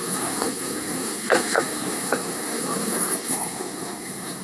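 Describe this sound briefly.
Rough stones knocked against each other and set down on the rim of a freshly cemented pool: about ten sharp knocks, several in close pairs. Insects keep up a faint high buzz behind them.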